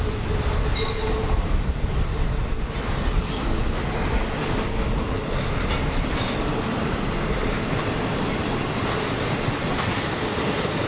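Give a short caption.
Norfolk Southern intermodal freight train rolling past with a steady, loud rolling noise of wheels on rail.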